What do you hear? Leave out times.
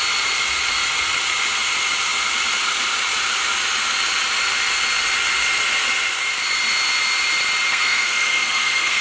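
Ortur Laser Master 3 laser engraver running while it engraves and cuts plywood: a steady fan-like whir with a thin, high, constant whine.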